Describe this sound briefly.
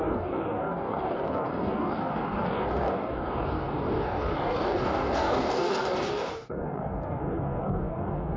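Fighter jets taking off in afterburner: a loud, continuous jet noise with a falling pitch as an aircraft passes, and a hiss that builds as the next jet approaches.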